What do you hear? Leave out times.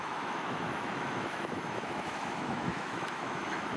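Steady road traffic noise, with a car driving past on the street.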